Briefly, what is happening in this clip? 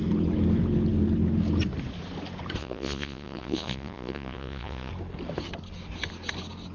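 Yamaha FX HO WaveRunner engine running with a steady low hum.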